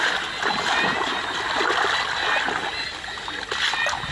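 Muddy shallow water sloshing and splashing as people wade through it and work a woven basket in the water, with a few small sharp splashes.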